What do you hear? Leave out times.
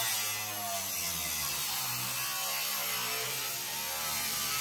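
Corded angle grinder cutting and grinding the sheet steel of a Chevy S10 pickup bed around the fender well. Its motor pitch wavers as the disc bites and eases off.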